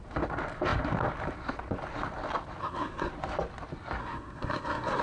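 A cardboard frozen-pizza box being opened by hand: irregular scrapes and clicks as the end flap is pried up and pulled open, with the sharpest snap about a second in.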